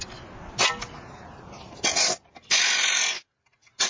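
Pneumatic wrench running in short bursts as it drives in the brake caliper bolts: a brief burst about two seconds in, a longer one of under a second just after, and another near the end, with a few metal clicks of tools before them.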